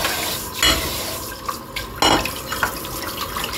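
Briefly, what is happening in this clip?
Dishes being washed by hand under a running kitchen tap.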